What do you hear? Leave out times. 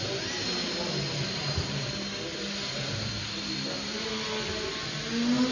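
Small electric motor and propeller of an indoor foam RC model plane running with a steady thin high whine, its pitch shifting as it flies, echoing in a large sports hall. Voices murmur in the background.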